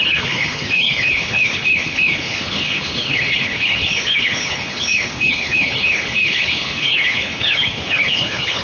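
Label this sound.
turkey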